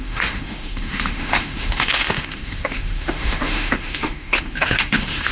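Scattered light clicks, taps and crunches as a plastic tub of kitchen scraps is handled and hens peck at scraps on bare dirt.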